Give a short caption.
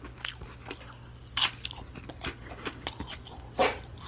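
Close-up chewing and crunching of a crispy breaded fried food, with irregular crackling crunches, some much louder than others, over a steady low hum.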